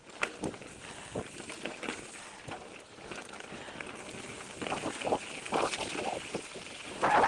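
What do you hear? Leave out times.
Mountain bike rolling fast down a stony singletrack: tyres crunching over gravel and rocks, with the bike rattling and clattering over the bumps.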